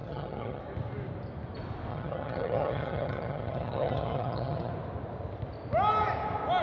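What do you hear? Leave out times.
Basketball bouncing on a hardwood gym floor, with sneakers squeaking and players calling out, echoing in a large hall.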